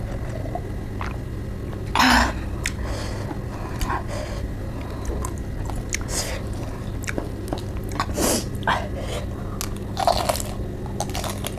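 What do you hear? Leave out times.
Close-up mouth sounds of chewing and crunching raw cabbage and lettuce leaves: many small crisp bites and clicks.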